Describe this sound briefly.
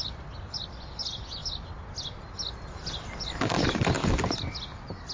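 Small birds chirping and twittering throughout.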